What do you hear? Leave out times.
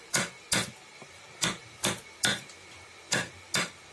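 A mallet striking a carving chisel as it cuts into a wooden carving block.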